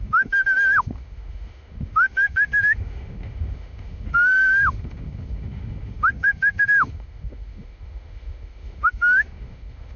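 A person whistling loudly in five bursts of high whistled notes, each note rising quickly and then held, some drawn out singly and others in quick runs of three or four. Wind rumbles on the microphone underneath.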